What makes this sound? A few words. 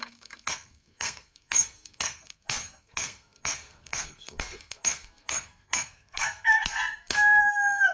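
rooster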